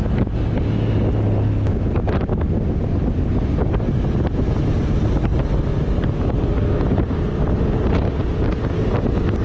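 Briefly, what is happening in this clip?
Motorcycle engine running under way.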